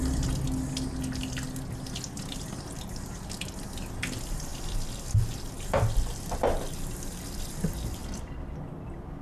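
Kitchen faucet running into a sink as a glass is rinsed or filled under the stream. A few sharp knocks and clinks come near the middle, and the water cuts off suddenly about eight seconds in.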